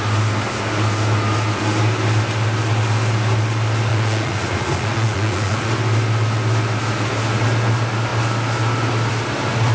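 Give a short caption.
Twin Caterpillar 3116 turbocharged six-cylinder diesels running hard under heavy throttle as the sport-fish boat comes up on plane.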